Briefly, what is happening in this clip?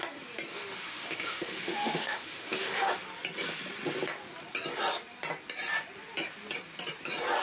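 Potatoes and onions frying in oil in a metal kadai, sizzling steadily, stirred with a metal spatula.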